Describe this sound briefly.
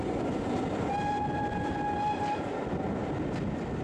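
Running noise of a railway coach hauled by the BR Standard Class 4MT 4-6-0 steam locomotive No. 75029: a steady rumble of wheels on the track.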